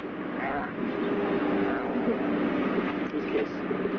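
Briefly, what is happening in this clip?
Motorcycle engines running and revving among people talking.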